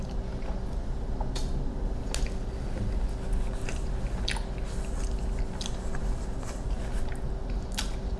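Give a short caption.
Close-miked chewing of a mouthful of food, with many short wet mouth clicks and smacks scattered throughout.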